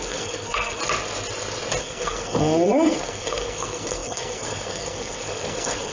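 Romanesco broccoli cooking in a steel pot on a gas stove with a steady sizzle, stirred with a utensil that knocks lightly against the pot a few times. About two and a half seconds in there is a short rising tone.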